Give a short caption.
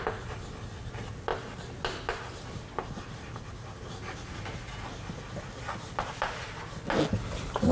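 Chalk writing on a blackboard: quick clicks and taps in several bursts as equations are written.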